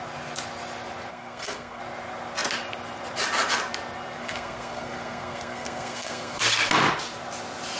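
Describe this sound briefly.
A few knocks and taps of handling.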